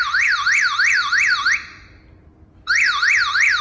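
Smartwatch speaker sounding its help-mode emergency alarm: a high siren tone sweeping up and down about three times a second. It comes in two bursts, stopping a little under two seconds in and starting again about a second later.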